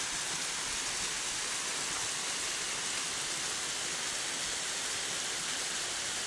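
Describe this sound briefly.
Small waterfall pouring down a rock face and splashing into a shallow pool: a steady, even rush of falling water.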